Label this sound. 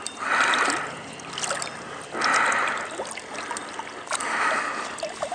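water sloshing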